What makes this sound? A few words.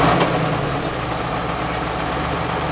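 truck engine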